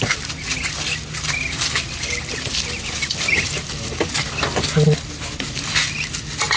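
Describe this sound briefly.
Muscovy ducklings and a hen foraging in dry leaves: scattered rustling and pecking clicks.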